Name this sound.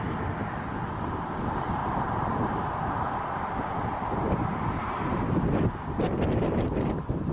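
road traffic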